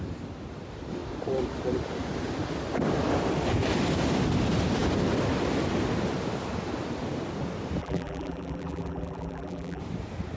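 Ocean surf washing and breaking on the beach, mixed with wind buffeting the microphone; the rush swells to its loudest about four seconds in and then eases. A single sharp tap comes about three seconds in.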